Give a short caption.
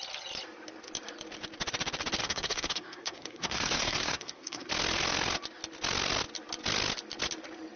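Small stained wooden diamond pieces rubbed by hand on a sheet of sandpaper laid flat on a board.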